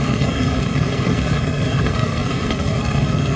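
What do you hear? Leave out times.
Steady low roar of a lit Bunsen burner flame, unchanging throughout. The burning magnesium ribbon adds no audible change.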